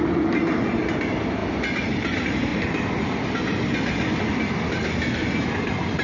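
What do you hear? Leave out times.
A 3ES5K "Ermak" three-section electric locomotive passes close by.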